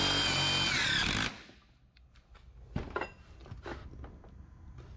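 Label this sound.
impact driver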